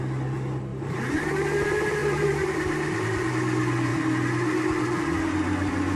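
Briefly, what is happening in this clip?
Electric drill running a hole saw through thick plastic, the motor whine wavering up and down in pitch as the cutter bites and eases.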